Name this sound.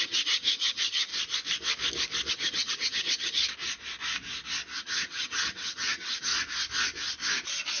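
sandpaper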